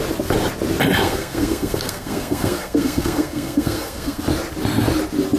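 Felt eraser rubbing across a whiteboard in a series of wiping strokes, clearing off marker writing.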